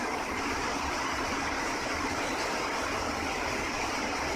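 Steady, even hiss of workshop noise with no distinct stitching rhythm, and two short high clicks near the end.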